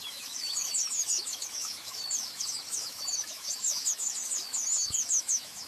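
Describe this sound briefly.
Mountain white-eye singing a fast, unbroken run of high chirps and trills.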